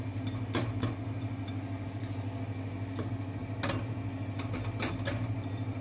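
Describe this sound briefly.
A wooden seafood skewer swirled through batter in a glass bowl, clicking against the glass now and then, over a steady low hum.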